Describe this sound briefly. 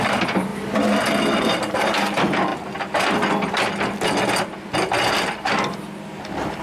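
Kobelco excavator's steel bucket scraping and clattering through broken rock and stony soil.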